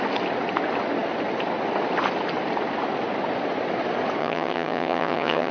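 Muddy, swollen river rushing over stones: a steady wash of flowing water.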